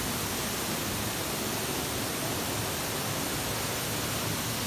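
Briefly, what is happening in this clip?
Dry Falls waterfall rushing steadily, heard up close from behind its falling curtain of water.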